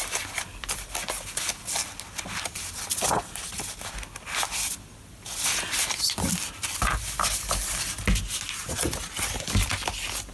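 Sheets of designer paper rustling and flapping as a pad is leafed through and handled, with small scrapes of paper on the table and one sharper knock partway through.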